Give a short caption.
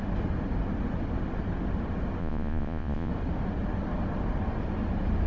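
Idling car engine and heater blower heard from inside the parked cabin: a steady low rumble with a fan-like hiss over it.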